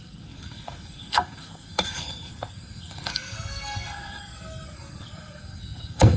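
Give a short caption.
A meat cleaver chopping on a thick wooden tree-trunk chopping block: irregular single strikes.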